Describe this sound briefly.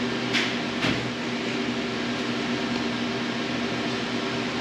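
Steady machine hum, like a running fan or cooling unit, with a low even drone. A few short clicks stand out over it.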